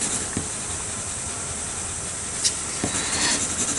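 Pencil shading on drawing paper: faint, scratchy strokes, with a sharp little click about two and a half seconds in.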